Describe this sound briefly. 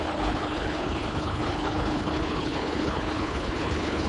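Mercedes Actros 1842 tractor unit's Euro 6 diesel engine idling steadily, a low even rumble with a steady hum over it.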